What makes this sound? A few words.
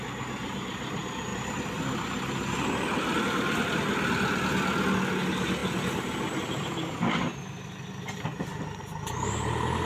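backhoe loader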